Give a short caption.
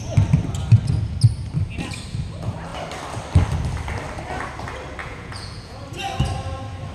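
A basketball dribbled on a hardwood gym floor.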